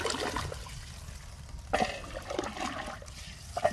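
Rice and boiling water sloshing and splashing in a large aluminium pot as a wooden paddle stirs it, with a few sharp knocks of the paddle against the pot.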